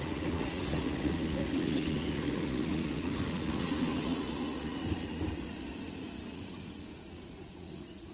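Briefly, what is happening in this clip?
Electric multiple unit local train running past on the rails.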